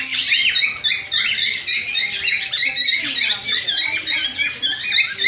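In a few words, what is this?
parrots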